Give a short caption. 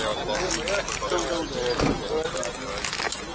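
Indistinct voices of people talking nearby, with small clinks of metal jewellery chains being handled.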